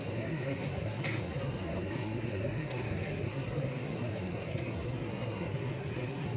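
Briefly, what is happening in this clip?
Steady cabin noise of a jet airliner in flight: a dense low rumble of engines and rushing air, with a few faint steady hums over it.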